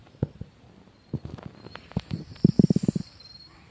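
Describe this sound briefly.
Footsteps through tall grass and weeds: irregular thuds and rustles.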